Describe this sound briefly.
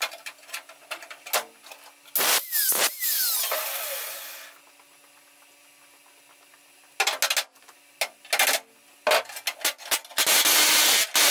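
Pneumatic air chisel hammering into steel sheet metal, cutting the top off a car's rear frame rail and spring shackle mount: a few short bursts.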